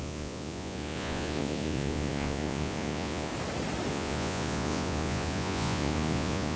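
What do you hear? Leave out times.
Ocean surf: waves breaking and foam washing up a sandy shore, swelling and easing as each wave comes in.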